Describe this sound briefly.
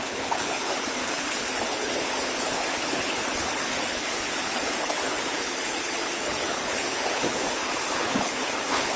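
Steady rain falling on grass and trees, an even hiss.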